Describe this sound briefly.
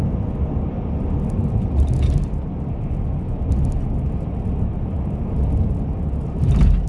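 Car driving on a paved road, heard from inside the cabin: steady low engine and tyre rumble.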